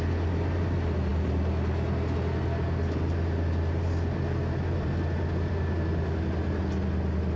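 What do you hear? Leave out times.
Detroit Diesel Series 50 inline-four diesel of a 1999 New Flyer D40LF city bus, heard from inside the bus while under way.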